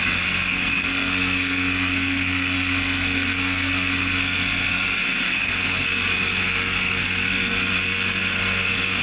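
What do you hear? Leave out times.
Light aircraft's piston engine and propeller droning steadily in cruise flight, with a rush of airflow.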